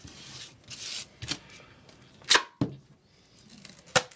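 Duct tape being pulled off the roll in two short rips, then two sharp clicks or snaps of tape and tools being handled, the first about two and a half seconds in and the loudest.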